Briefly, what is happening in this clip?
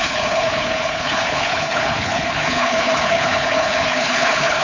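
Railway sounds of steam-hauled rolling stock.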